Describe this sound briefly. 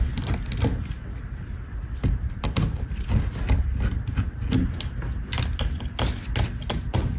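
Irregular small plastic clicks and taps as laptop ribbon-cable connectors are unlatched and worked loose from the motherboard with fingers and a small tool.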